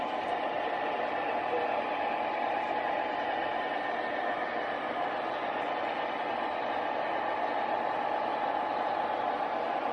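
MTH Premier O gauge BNSF diesel locomotive running on three-rail track, its Proto-Sound system playing a steady diesel engine drone through the model's speaker.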